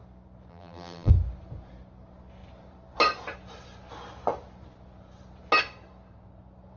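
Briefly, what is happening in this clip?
A pair of kettlebells clinking and clanking against each other during repeated two-handed cleans and overhead presses, with sharp metallic knocks that ring briefly.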